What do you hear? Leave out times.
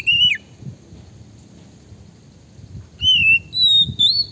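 Oriental magpie-robin (kacer) singing.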